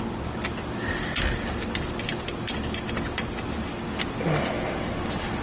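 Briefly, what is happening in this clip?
Scattered small metallic clicks and taps of a hex key seating in a bolt head and a steel fender-mounting clamp being handled on a bicycle frame.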